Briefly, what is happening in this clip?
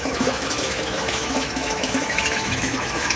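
Water running steadily into a garden goldfish pond, an even trickling wash of sound.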